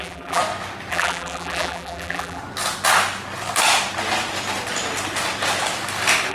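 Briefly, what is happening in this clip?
Clear plastic packaging bag crinkling and rustling in the hands as its seal is opened, in irregular bursts.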